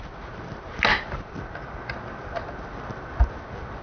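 Hex-bit hand driver tightening the metal screws of a jack plate on a crossbow's scope rail: one sharp click about a second in, a few faint ticks, and a dull knock near the end.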